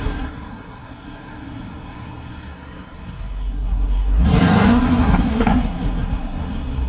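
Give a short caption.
Exhaust note at the tailpipes of 2021 Dodge Durangos, a 5.7-litre HEMI V8 and a 3.6-litre Pentastar V6, idling and being revved.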